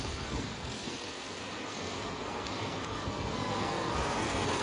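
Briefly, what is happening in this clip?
A field of racing karts' small engines buzzing around a dirt oval, swelling and easing as the pack comes by and moves away.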